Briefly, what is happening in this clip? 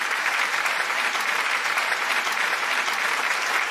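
Congregation clapping, a steady sustained round of applause.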